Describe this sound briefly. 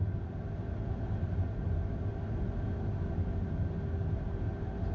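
Electric train running uphill on snow-covered track.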